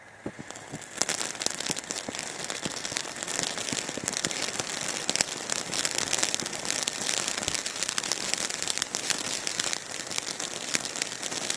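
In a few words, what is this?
fountain firework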